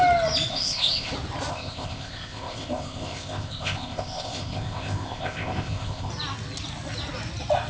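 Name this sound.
rooster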